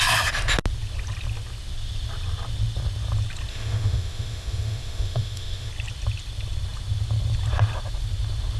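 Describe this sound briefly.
Water splashing and lapping right at the microphone over a steady low wind rumble.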